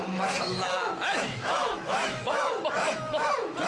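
Zikr chant: many men's voices shouting a repeated phrase in unison, in a fast steady rhythm of about three beats a second, amplified through microphones.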